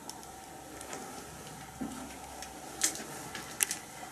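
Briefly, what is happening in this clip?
Scattered sharp clicks and small crunches of rubble and debris shifting underfoot, about five louder ones spread irregularly, over a faint steady hum.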